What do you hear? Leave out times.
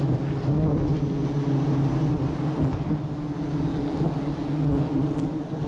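Steady buzzing of a swarm of wild honey bees around their exposed honeycomb, an even hum without pause.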